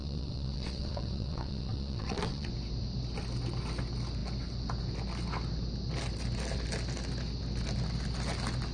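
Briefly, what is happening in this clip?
Light rustling and a few sharp clicks from sewing-machine accessories (a plastic bag and metal presser-foot attachments) being handled, over a steady low hum.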